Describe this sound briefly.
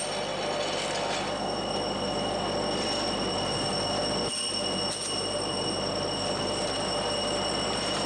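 Tube separating and feeding line running: a steady industrial machine din with several high, steady whining tones over it, and a few sharp knocks along the way.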